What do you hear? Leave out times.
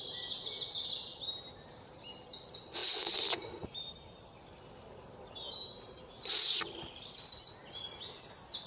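Birdsong ambience: many short, high chirping calls.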